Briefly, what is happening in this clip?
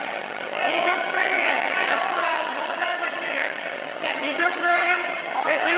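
Several voices shouting over one another in a large hall during a grappling exchange on the mat, with a few short thuds.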